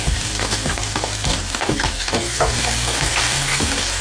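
Chopped green onion and green chilli sizzling in hot oil in a metal kadhai, with a steady hiss. A metal spatula scrapes and clicks against the pan at irregular intervals as the pieces are stirred.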